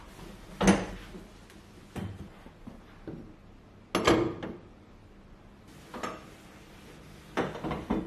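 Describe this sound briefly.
Scattered clinks and knocks of hard kitchen items being handled and set down, with some rubbing, while a gas stovetop is cleaned.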